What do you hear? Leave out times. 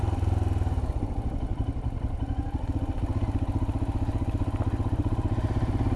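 Royal Enfield Himalayan motorcycle's single-cylinder engine running steadily while under way, a continuous low rumble with no pauses.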